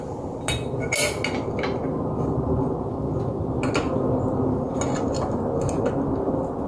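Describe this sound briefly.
Small metal bicycle headset parts and a tool clinking and clicking as they are handled.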